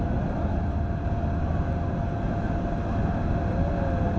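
Steady low rumbling outdoor noise with a faint constant whine throughout.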